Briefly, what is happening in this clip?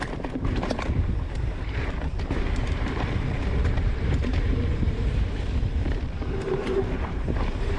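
Mountain bike riding down a dirt trail. Tyres rumble over the ground and the bike rattles.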